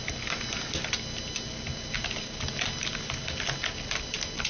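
Typing on a computer keyboard: a run of irregular key clicks as a command and password are entered at a terminal.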